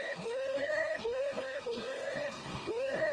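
A man imitating a police siren with his voice, a run of rising "weep" calls repeated about every half second, over the rattle of a shopping cart's wheels rolling over asphalt.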